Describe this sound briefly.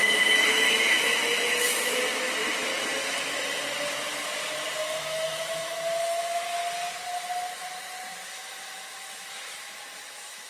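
Southern Class 377 Electrostar electric multiple unit pulling away and accelerating, its traction motors giving a whine that rises steadily in pitch.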